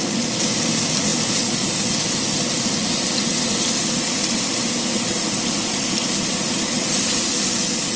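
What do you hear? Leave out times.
Chicken strips and beef steaks sizzling steadily in hot oil on a griddle pan, with a steady low hum beneath and an occasional light tap of tongs.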